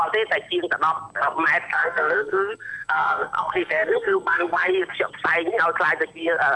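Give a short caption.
Continuous speech: one voice talking without a break, thin and cut off in the highs as if heard over a telephone line.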